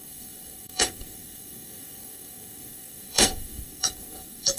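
Sharp plastic clicks as a HP ZBook laptop keyboard is pushed up and its retaining clips snap free. One click comes about a second in, the loudest a little after three seconds, and two lighter ones near the end.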